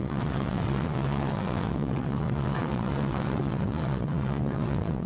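Steady wind rushing over the microphone of a camera on a moving motorcycle, with the motorcycle's engine running underneath.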